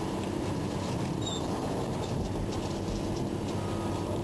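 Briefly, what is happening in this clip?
Heavy scrapyard machinery running loud and steady, a low diesel drone under a constant crackle of metal being crunched and torn as a truck body is broken up for scrap.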